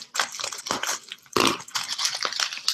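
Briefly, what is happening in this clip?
Clear plastic wrapping crinkling and crackling irregularly as a wrapped book is unwrapped by hand.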